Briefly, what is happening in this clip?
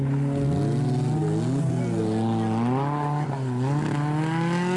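Historic rally car engines revving hard through the corners, the pitch climbing under acceleration and falling away again and again as the drivers lift and change gear, with two cars running one after the other.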